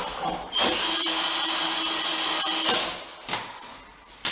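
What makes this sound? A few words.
cordless drill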